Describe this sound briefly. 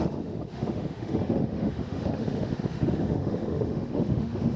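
Steady wind rushing over the microphone and road noise from a bicycle riding along a paved highway, with motor traffic passing.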